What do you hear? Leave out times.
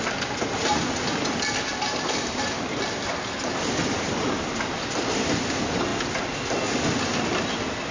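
Automatic UV screen printing machine running: a steady mechanical clatter with many quick clicks throughout.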